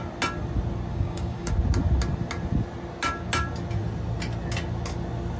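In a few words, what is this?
hammer on anvil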